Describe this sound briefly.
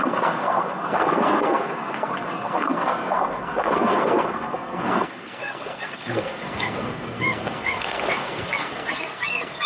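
River water running with birds calling in short, high chirps.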